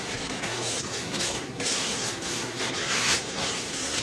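Dried parsley flakes shaken from a small spice jar over a roast in a crock pot: a few soft, faint rustling shakes.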